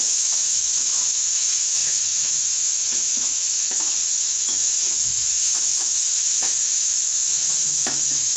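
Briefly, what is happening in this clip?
Chopped onion, tomato, garlic and curry leaves sizzling steadily in hot oil in a metal kadai, the tomatoes frying down to soften. A steel ladle scrapes and taps against the pan again and again as they are stirred.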